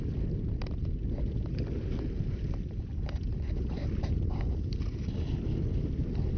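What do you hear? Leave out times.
Steady wind buffeting the microphone, a loud low rumble, with a few faint clicks scattered through it.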